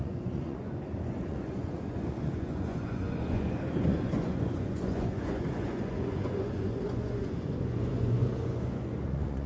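A motor engine running steadily, a low rumble with a faint hum, briefly louder about three and a half seconds in.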